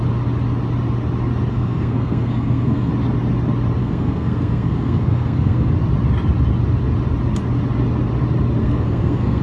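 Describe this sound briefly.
Steady rumble of a moving passenger train heard from inside its dome car, with a constant low hum beneath it.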